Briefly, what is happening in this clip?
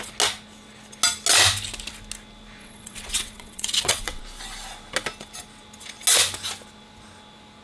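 Aluminium sheet pieces being set down and moved about on a perforated steel welding table, giving a series of sharp metallic clanks and taps.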